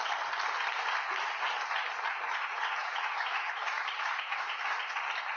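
Audience applauding: a steady, even clapping that starts abruptly and holds without letting up.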